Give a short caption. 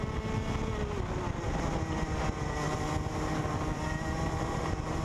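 Senior Rotax Max kart's 125cc two-stroke single-cylinder engine at race pace, heard onboard, its revs falling and climbing again several times through the lap.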